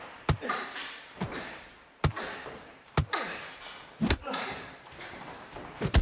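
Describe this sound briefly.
Punches from fingerless MMA gloves landing in sparring: about a dozen sharp slaps and thuds at irregular intervals, some in quick pairs. Breathy grunts and exhalations from the fighters come between the hits.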